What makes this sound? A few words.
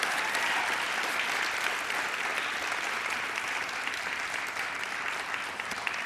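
applause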